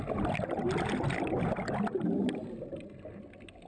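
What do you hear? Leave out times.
Scuba diver breathing through a regulator underwater: a brief hiss on the inhale.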